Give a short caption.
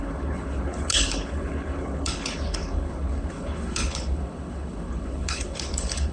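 Metal snips cutting through a thick, curled toenail: a string of sharp snips and clicks at irregular intervals, with a few louder snaps among them.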